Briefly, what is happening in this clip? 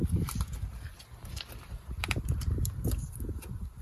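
Low rumbling handling noise with scattered light plastic clicks and rustles as a 3157 bulb is handled in its blister pack and an old bulb is worked out of the tail-light socket.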